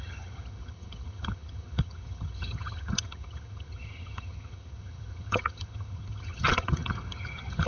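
Choppy water sloshing and gurgling against a waterproof action-camera housing bobbing at the surface, with several sharp slaps. The loudest slap comes about six and a half seconds in.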